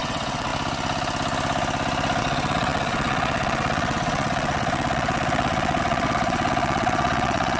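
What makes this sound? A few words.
diesel generator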